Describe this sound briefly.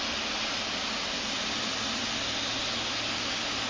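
Steady jet whine and rumble from a parked Qatar Airways Cargo Boeing 777.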